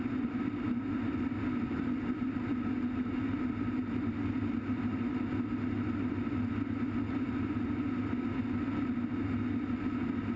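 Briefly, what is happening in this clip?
Cargo aircraft in flight heard from the open rear ramp: a loud, steady drone of engines and rushing slipstream.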